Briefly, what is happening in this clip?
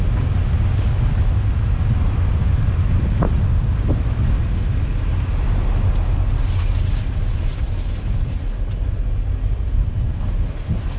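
Car driving along a country lane: a steady low rumble of engine and tyres, with wind buffeting the microphone.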